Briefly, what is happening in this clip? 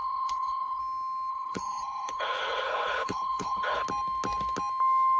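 NOAA Weather Radio alert tone from a weather radio's speaker: three short loud beeps.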